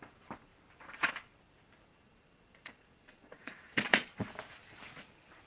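Sheets of paper being handled: scattered crinkles and light clicks, with a louder rustle about half a second in and a cluster of sharper crinkles about three and a half seconds in.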